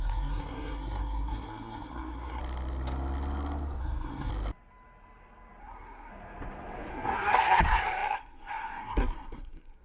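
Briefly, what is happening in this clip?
A car's road noise heard from a dashcam: a steady low rumble with scattered sharp knocks and clicks. After a cut, a quieter stretch.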